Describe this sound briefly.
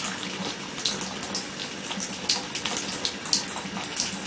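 Thin stream of water running from a bathtub spout and splashing into the tub. Many small irregular clicks and splashes come through as a cat laps at the stream.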